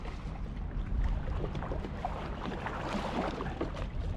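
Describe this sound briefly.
Water splashing and sloshing as a hooked snook thrashes at the surface on light spinning tackle.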